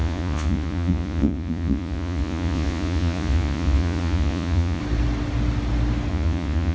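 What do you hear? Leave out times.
Steady hum and hiss of a running air conditioner.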